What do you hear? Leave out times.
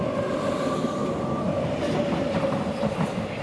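Hamburg S-Bahn electric train pulling away, its traction motors giving a whine that climbs steadily in pitch as it accelerates past, with wheel clatter over the rails.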